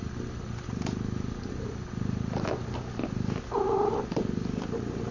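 Cat purring in steady phrases, about a second each, with a short mew about four seconds in and a few faint clicks.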